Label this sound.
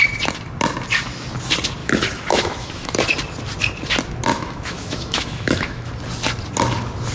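pickleball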